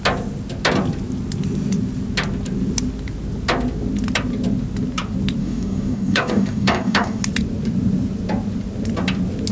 Lithuania, Sirutenai, melting white frost
white frost melts and drips down from the roof
16 December 2011, 13:20